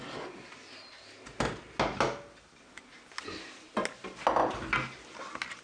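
Dishes and utensils clinking and knocking on a kitchen counter: a white ceramic plate set down and spoons and steel bowls handled, in several separate sharp clinks.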